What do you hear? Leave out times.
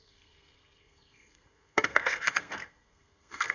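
Handling noise: bursts of clattering and rustling as a cordless inspection camera, its cables and a hard plastic case insert are lifted and moved. There are several bouts.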